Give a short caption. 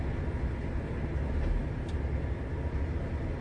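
Heavy truck's diesel engine idling steadily, a low rumble heard from inside the cab.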